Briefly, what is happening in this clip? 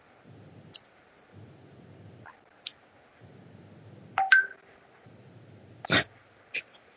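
Scattered short clicks and knocks, about a dozen in all, heard through a video call's audio over faint background noise.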